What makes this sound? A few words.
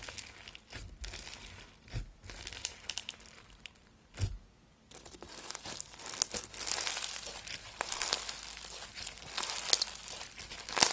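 slime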